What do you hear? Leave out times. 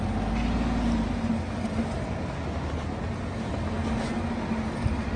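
Jeep engine running at low revs, a steady low rumble whose pitch drifts gently up and down, with a couple of faint clicks.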